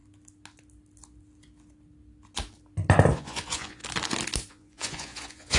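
A packet of heat patches being torn open and crinkled by hand. A few faint clicks and rustles come first, then from about two and a half seconds in there is loud, irregular tearing and crinkling of the wrapping.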